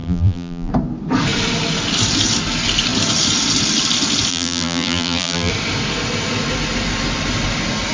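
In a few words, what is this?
sprouting jar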